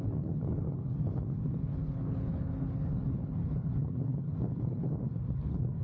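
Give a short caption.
Honda CBR650R inline-four engine, through a Mivv GP Pro aftermarket exhaust, running at a steady pace while riding, with wind rushing over the microphone.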